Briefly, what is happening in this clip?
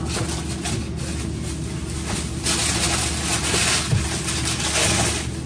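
Groceries being handled in a kitchen: packages rustle and items or a cupboard knock lightly.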